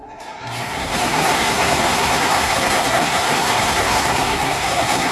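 Electric home sewing machine stitching through cotton fabric: the motor and needle build up to speed over the first second, then run steadily at a fast, even rhythm.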